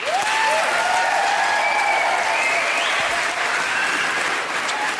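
Studio audience and panel applauding, starting abruptly and holding steady and loud as the guest of honour is introduced.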